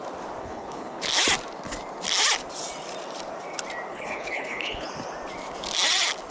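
Click-and-pawl fly reel buzzing as fly line is pulled off it in three short zipping pulls, two close together about one and a half seconds in and one more about five and a half seconds in.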